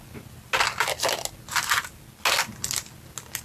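Cardboard button cards and small plastic bags of buttons being handled, in a few short crinkling rustles with light ticks and taps in between.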